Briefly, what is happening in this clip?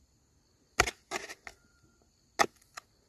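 A steady high-pitched hiss or chirring, with scattered sharp knocks and clicks.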